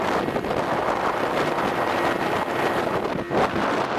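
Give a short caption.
1990 Evinrude 25 HP two-cylinder two-stroke outboard running steadily at cruising speed with the boat under way, and wind buffeting the microphone. The engine is a healthy one with a freshly rebuilt carburetor.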